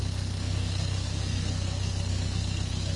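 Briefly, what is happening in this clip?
Twincharged Toyota twin-cam four-cylinder engine idling steadily, with a high whine running over the idle.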